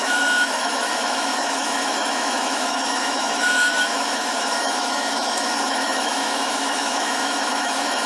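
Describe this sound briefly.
Wood lathe spinning an Alumilite resin pen blank while a turning tool cuts it, peeling off plastic shavings.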